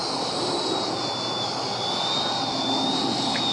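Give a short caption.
Electric ducted fan of a Freewing JAS-39 Gripen RC jet, a nine-blade 80 mm fan driven by an inrunner motor, whining steadily in flight.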